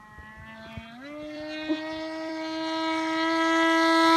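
Emax GT2215 brushless motor spinning a 10x6 propeller on a flying RC foam plane: a steady whine that steps up in pitch about one and a half seconds in as the throttle opens, then grows steadily louder as the plane comes toward the listener.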